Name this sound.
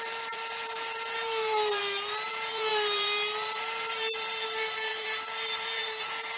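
rotary tool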